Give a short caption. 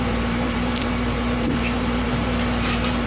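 Steady hum over a constant background hiss.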